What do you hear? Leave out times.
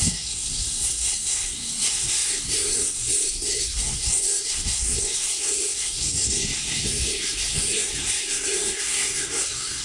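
Nitro RC buggy's small two-stroke glow engine buzzing at high revs, its pitch rising and falling as the throttle is worked on and off while it drives.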